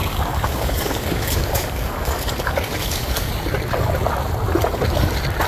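Wind rumbling on the microphone over small waves lapping and splashing against the rocks of a seawall, with scattered light splashes.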